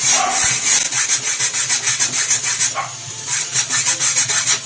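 Scooter side mirror being twisted on its threaded stem, a fast run of rasping clicks, about six a second, in two spells with a short pause between.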